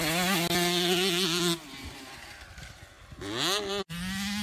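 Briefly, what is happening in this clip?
2007 Yamaha YZ125's single-cylinder two-stroke engine being ridden hard on a motocross track: the revs climb in repeated rising sweeps through the gears, hold high for stretches, and fall away each time the throttle is closed.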